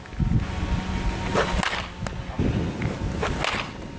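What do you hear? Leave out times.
Softball bat hitting pitched balls.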